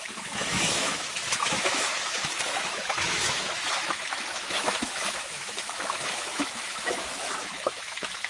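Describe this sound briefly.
Wet mud sloshing and splashing as elephants wallow and move in a mud bath, with irregular surges and a few sharp little clicks.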